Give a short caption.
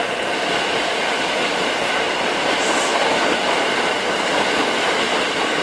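Hankyu 9000 series electric train pulling out and accelerating past.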